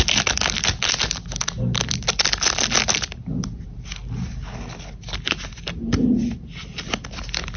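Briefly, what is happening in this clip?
A clear plastic wrapper crinkling and tearing as it is opened by hand.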